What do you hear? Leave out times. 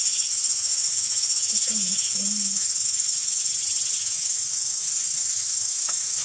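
Steady high-pitched drone of forest insects, with a few faint taps as bamboo slats are fitted into a frame.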